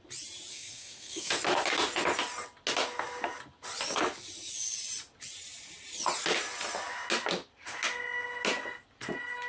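Empty plastic beverage bottle crackling and crinkling in bursts as the 3D-printed robot gripper squeezes and releases it. Near the end the gripper's hobby servos give a steady buzzing whine.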